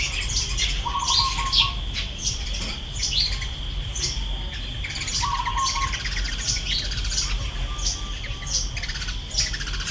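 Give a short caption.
Common tailorbird calling.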